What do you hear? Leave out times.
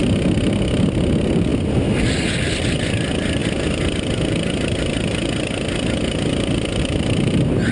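Sodi SR4 rental go-kart engine heard from on board, running hard at high revs. The note eases and picks up again several times as the kart lifts off for corners and accelerates out.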